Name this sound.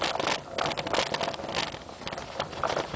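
clatter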